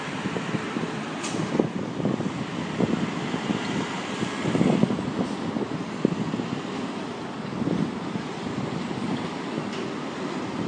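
Steady rumbling vehicle noise while an R62A subway train approaches along the elevated steel track, mixed with city traffic, with scattered small knocks.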